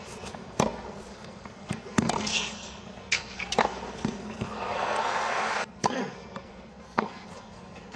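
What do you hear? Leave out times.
Tennis ball struck by rackets and bouncing on a hard court in rallies, a run of sharp separate pops.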